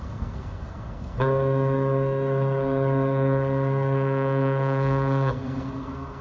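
A container ship's horn sounds one long blast of about four seconds, a deep steady tone that starts about one and a half seconds in and sags slightly in pitch as it cuts off. Wind and water noise run underneath.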